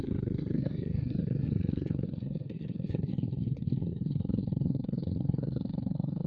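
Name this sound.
engine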